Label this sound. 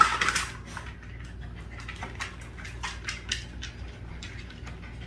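dog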